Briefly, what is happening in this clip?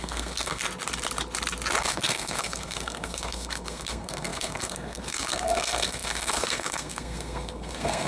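Shiny foil wrapper of an Upper Deck hockey card pack crinkling as it is torn open and handled.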